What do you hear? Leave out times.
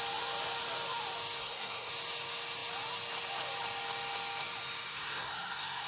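Small CNC router milling a pocket in wood: the spindle and bit run with a steady whine over a loud hiss of air from the homemade 12 V blower-fan cyclone dust extractor. Stepper motor tones rise and fall as the axes speed up and slow down.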